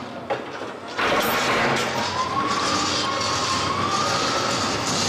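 A motor whining over a steady rushing noise, its pitch gliding slowly up and down, and louder from about a second in.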